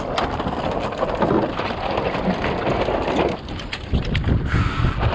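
Gusty wind rushing over the microphone, with choppy water slapping and splashing against a small wooden sailboat's hull in a dense crackling patter.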